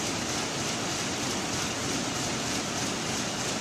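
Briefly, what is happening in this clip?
Warp knitting machine running at speed while knitting balcony netting: a loud, dense, steady mechanical clatter.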